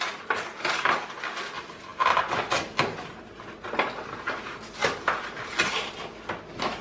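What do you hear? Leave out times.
Aluminium soda and beer cans clattering and clinking as they are pulled from cardboard cases and stacked on a refrigerator shelf. It comes as an irregular string of sharp knocks.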